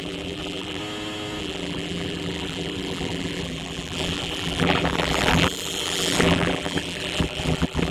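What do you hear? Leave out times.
Rieju SMX 50cc two-stroke moped engine running on the move, heard from the rider's helmet.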